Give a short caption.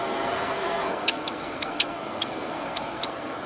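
Rotator tow truck running steadily.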